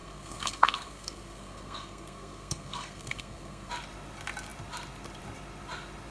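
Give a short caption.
Warm melted ghee poured from a pot through a fine mesh strainer into a jar.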